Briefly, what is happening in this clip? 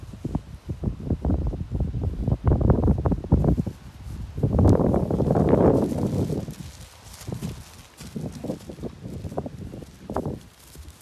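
Two horses moving over grass pasture: irregular dull hoof thuds and rustling, mixed with the footsteps of a person walking with them.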